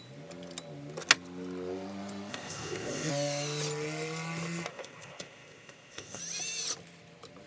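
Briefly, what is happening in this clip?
Cordless drill driving a screw into a truck rack's aluminium upright and base bracket.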